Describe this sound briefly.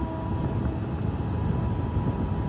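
Electric motor of a Razor MX650 electric dirt bike, upgraded to 72 volts and 3000 watts, whining at near top speed.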